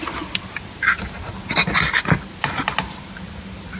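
Light plastic clicks and taps from handling a Samsung dishwasher's drain pump and its plastic housing, just removed from the sump. A handful of sharp clicks come bunched near the middle.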